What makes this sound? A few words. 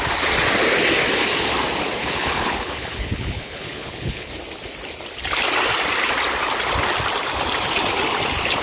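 ocean waves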